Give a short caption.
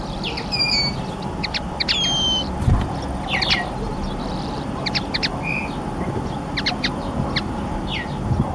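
Common linnet singing: a loose twittering run of short chirps and downward-sweeping whistled notes, in phrases broken by short pauses.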